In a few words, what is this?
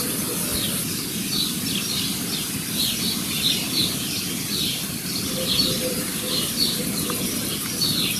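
bird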